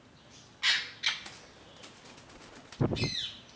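Parrot sounds: two sharp squawks about half a second in, then a brief flurry of wing flaps with a falling call about two and a half seconds in.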